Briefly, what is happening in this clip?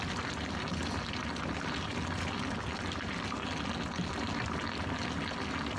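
Crab, squash and green beans in coconut milk bubbling steadily in a wok, the broth reducing as it boils. A wooden spatula stirring the pot makes a few faint knocks here and there.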